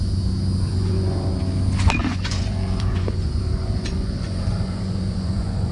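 A baseball bat hitting a ball off a batting tee: one sharp crack about one and a half seconds in, followed by a few fainter knocks, over a steady low hum.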